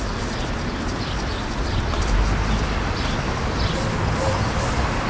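City street ambience: a steady hum of traffic, with light footsteps on the sidewalk ticking now and then.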